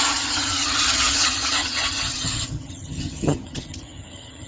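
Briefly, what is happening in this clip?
Compressed-air blow gun blasting air through a cut-open aluminum oil cooler to blow oil and aluminum particles out of its stacked channels. The air hisses in four long blasts with short pauses.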